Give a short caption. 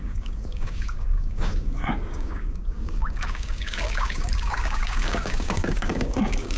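Water dripping and trickling off a wet magnet-fishing rope as it is hauled up out of the river.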